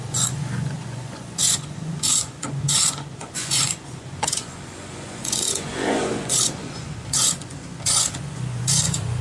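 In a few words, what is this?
ratchet wrench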